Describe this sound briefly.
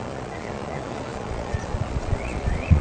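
Outdoor ambience.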